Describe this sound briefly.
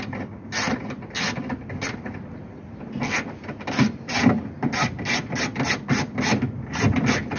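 Ratchet wrench with a 10 mm socket clicking in short, uneven strokes as it backs out the bolt holding a power window regulator inside a car door.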